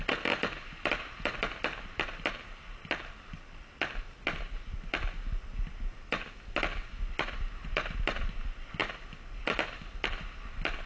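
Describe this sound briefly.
Fireworks display.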